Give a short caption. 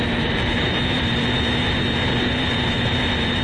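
Electric motor and propeller of an XK A600 DHC-2 Beaver RC plane in flight, heard loud and close from a camera mounted on the plane, with a high whine over rushing air.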